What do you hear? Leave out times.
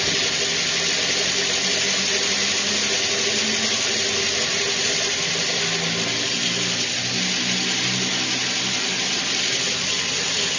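Suzuki SX4's 1.6-litre M16A four-cylinder petrol engine idling steadily shortly after a cold start, heard from the open engine bay.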